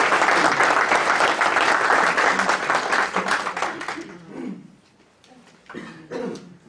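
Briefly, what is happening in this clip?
Audience applauding.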